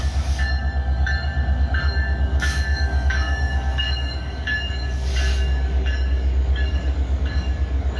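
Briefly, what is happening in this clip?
Alaska Railroad diesel locomotives rumbling with a deep, steady throb as they draw a passenger train slowly into the station.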